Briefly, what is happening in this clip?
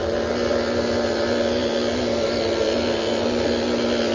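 RC model Kobelco excavator running, its motors giving a steady electric whine.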